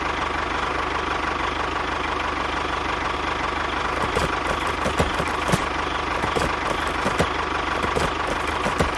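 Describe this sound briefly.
Tractor engine running steadily.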